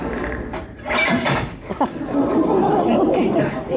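Indistinct speech that the recogniser could not make out, with a brief lull about a second in.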